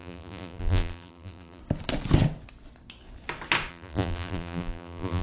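Cardboard shipping box being opened by hand: tape tearing and the cardboard flaps and a foil insulated liner crinkling, in a run of short rustles and sharp snaps.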